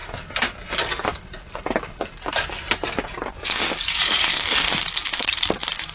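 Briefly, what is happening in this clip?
Plastic bacon packet crinkling as rashers are peeled out of it.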